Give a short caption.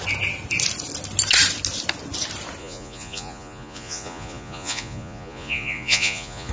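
Zippo 150ZL Black Ice lighter's metal case handled in gloved fingers: a run of sharp metal clicks and clinks.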